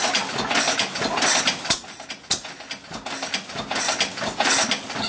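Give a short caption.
1911 Langwill Bros single-cylinder stationary engine, an early Lister L type rated 5 HP at 450 rpm, running with a steady beat of sharp strokes and mechanical clatter.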